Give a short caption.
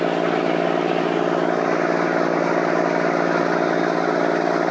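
Ferryboat's engine running with a steady, unchanging drone while the boat is under way, with an even rush of noise over it.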